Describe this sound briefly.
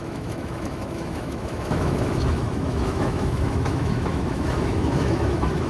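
Diesel-hauled train running, a steady rumble of engine and wheels heard from a coach window.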